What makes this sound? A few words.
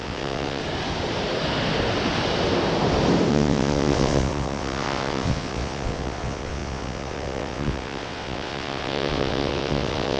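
ocean waves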